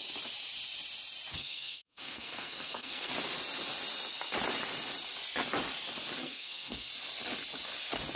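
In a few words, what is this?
footsteps in leaves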